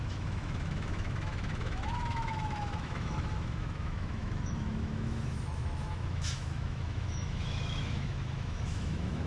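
Heavy road traffic of diesel trucks, a jeepney and cars crawling past close by, a steady low engine rumble. About two seconds in, a short high tone rises and then slides down, and there are a few brief hisses later on.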